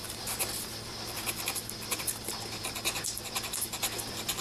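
Felt-tip marker scratching quietly on paper in quick, irregular strokes as a picture is coloured in.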